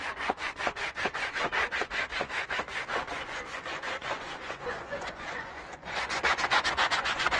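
Polishing cloth rubbing wax polish into a leather boot in quick, light back-and-forth strokes, about four or five a second, with a brief pause about five and a half seconds in. This is the cloth stage of a mirror shine, done with light pressure so the wax is not stripped off.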